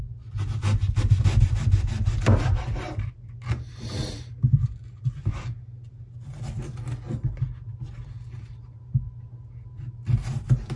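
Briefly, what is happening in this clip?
Chef's knife cutting through an apple on a plastic cutting board.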